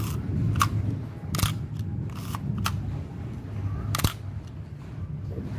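Nikon FE2 35 mm SLR body being test-fired: about four sharp clacks of the shutter and mirror releasing, with the longer ratcheting stroke of the film-advance lever cocking it between shots.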